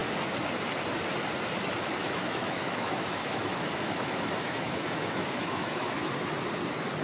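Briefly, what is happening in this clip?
Steady rushing of a flowing stream.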